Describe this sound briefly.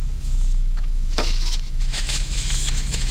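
Steady low hum, with handling noise over it.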